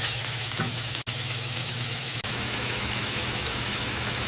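Diced carrots, peas and onions sizzling steadily in oil in a kadai as they are stirred with a spatula, the sound dropping out for an instant about a second in.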